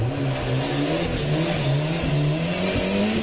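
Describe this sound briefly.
Rally cars one after another on a muddy stage, their engines revving hard, the pitch swinging quickly up and down as the wheels spin and the cars slide.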